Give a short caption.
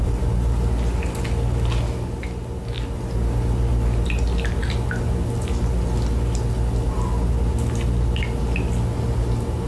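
Lime juice dripping into a jug of juice as limes are squeezed in a hand-held metal citrus squeezer. Scattered short drips and small clicks sound over a steady low hum.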